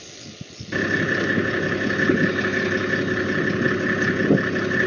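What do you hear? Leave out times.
Insects buzzing in a steady high-pitched drone.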